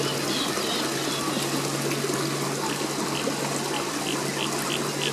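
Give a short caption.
Creek water trickling and running over a small drop, a steady wash of sound.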